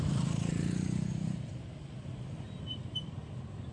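A motorbike engine passing close by, loudest in the first second and a half and then fading away. About three seconds in there are two short high-pitched chirps.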